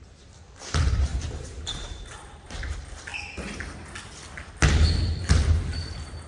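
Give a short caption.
Basketball bouncing on a hardwood gym floor: several heavy, dull thuds at irregular intervals, ringing in a large echoing hall, with a few short high squeaks between them.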